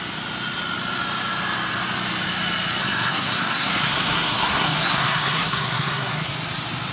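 A motor vehicle's engine running with a steady low hum; the noise swells to its loudest around four to six seconds in and then eases off, as a vehicle passing by.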